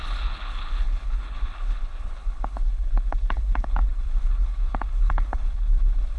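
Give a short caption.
Suzuki Jimny driving over a rough dirt road, heard from a camera mounted outside on its body: a steady low rumble with many sharp knocks and clicks as it goes over bumps and ruts.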